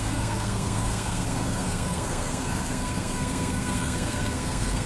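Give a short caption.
Steady machinery hum, engine-like and low.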